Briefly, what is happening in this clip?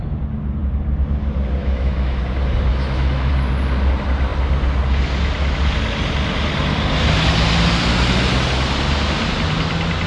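City street traffic: a steady low engine hum.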